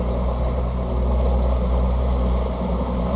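Outboard motor of a Tracker Targa V18 Combo boat running at low speed, a steady low hum, with water rushing along the hull.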